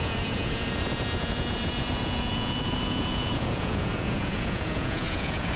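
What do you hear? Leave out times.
ROK GP 125cc two-stroke TaG kart engine at racing speed, heard from on board.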